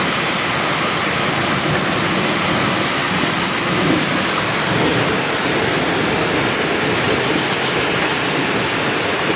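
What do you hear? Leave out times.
Heavy rain falling steadily in a thunderstorm, a dense even hiss.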